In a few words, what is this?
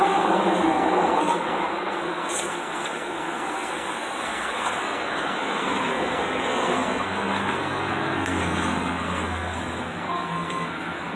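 traffic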